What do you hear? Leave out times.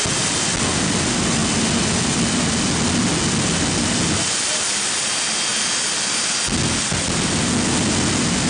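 Jet dragsters' turbine engines running at the starting line with a steady high whine.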